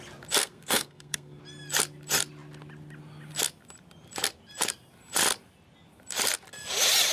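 Cordless drill with a socket bit running in short repeated bursts of under half a second, backing a screw out of a truck tire's tread; the bursts grow longer near the end. The screw is the puncture behind the flat.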